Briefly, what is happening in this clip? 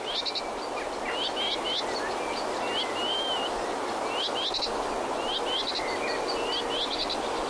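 Common whitethroat singing.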